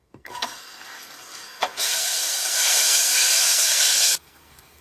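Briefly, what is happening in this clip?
Cooking in a stainless-steel saucepan on the stove: olive oil and garlic sizzling.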